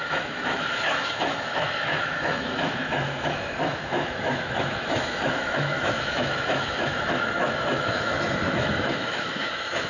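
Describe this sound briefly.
SE&CR O1 class 0-6-0 steam locomotive No. 65 pulling away with its train: exhaust beats start slow and quicken steadily as it gathers speed, over a steady hiss of steam.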